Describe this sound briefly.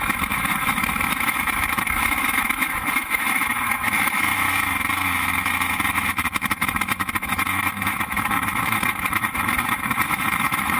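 Open-wheel formula race car's engine idling steadily, with no revving, heard from a cockpit-mounted camera.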